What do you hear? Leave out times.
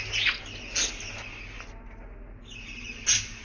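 Budgerigars chirping and squawking.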